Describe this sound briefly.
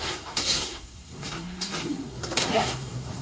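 Metal spoon scraping and clinking against a stone mortar and cookware in a short run of strokes.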